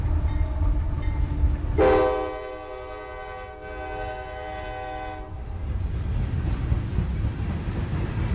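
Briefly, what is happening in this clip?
Horn of a freight train led by a CSX GE AC6000CW diesel locomotive, sounded in about six blasts: a long one, a short one.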